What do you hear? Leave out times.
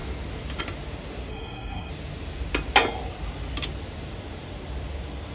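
Metal clinks and taps of a spanner on hydraulic fittings as a pressure gauge test hose is connected.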